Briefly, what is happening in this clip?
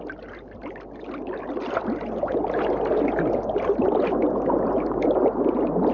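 Creek water rushing and gurgling over gravel, with a dense crackle of small clicks.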